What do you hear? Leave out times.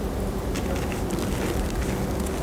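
Hands crushing and crumbling reformed gym chalk in a bowl of loose chalk powder: soft crunching and crumbling with scattered sharper cracks.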